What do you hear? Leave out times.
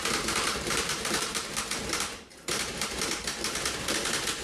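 1937 Royal KHM manual desktop typewriter being typed on at speed: a fast, continuous clatter of keystrokes, the typebars striking the platen.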